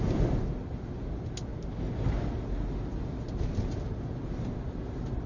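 Road and wind noise inside a moving car's cabin on the highway: a steady low rumble, louder in the first second or so, with a few faint ticks.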